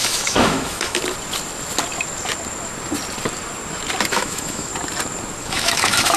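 Pieces of split firewood and branches knocked together and set down as a fire is stacked by hand: a few separate knocks, the loudest about half a second in, and a busier clatter near the end. A steady high insect drone runs underneath.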